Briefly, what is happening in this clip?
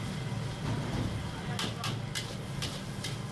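Metal wok spatula clanking and scraping against a wok as rice is stir-fried, with sizzling and a gas burner's steady low roar underneath.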